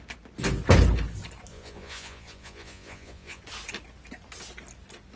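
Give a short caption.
Close-up chewing and biting on braised pig's trotters (jokbal), a run of small wet clicks and crackles.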